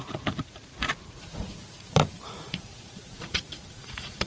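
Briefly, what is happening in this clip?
Desoldering braid and soldering iron tip worked back and forth over the flux-covered dock connector pads of an iPod Touch 4th generation board, lifting off the old solder: a run of small, irregular clicks and scratches.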